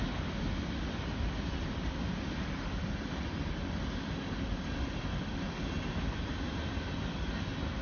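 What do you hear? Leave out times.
BNSF coal train's hopper cars rolling past steadily, steel wheels running on the rails.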